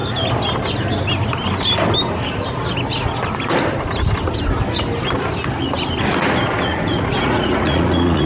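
A brood of ducklings peeping, many short high chirps in quick succession, as they feed together from a dish, with a few sharp taps among the peeps.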